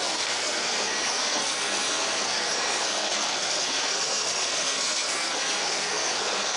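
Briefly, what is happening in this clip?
Union Pacific freight train, mostly enclosed autorack cars, rolling steadily past at close range: a loud, continuous rush of steel wheels on rail.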